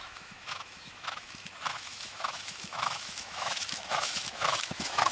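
A ridden horse cantering across grass: a regular beat of strides about twice a second, growing louder as it comes closer.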